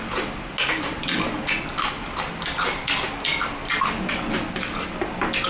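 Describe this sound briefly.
Close-up eating sounds of a person eating boiled chicken feet and rice by hand: wet chewing, lip smacks and many sharp little clicks throughout, over a faint low hum.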